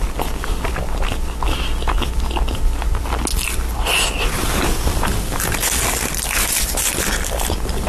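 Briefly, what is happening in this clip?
Close-miked eating sounds of a snow-skin mochi (xuemeiniang): soft, wet bites and chewing with many small mouth clicks throughout.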